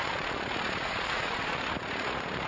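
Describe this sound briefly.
Steady rush of wind and propeller noise from a Multiplex FunCub RC plane in cruising flight, its electric motor running, heard through the microphone of a camera mounted on the plane's canopy.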